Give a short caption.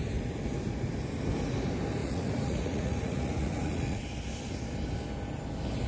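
Steady jet whine and rumble from a parked Ryanair Boeing 737 on the apron: a high, even whine over a low, noisy rumble.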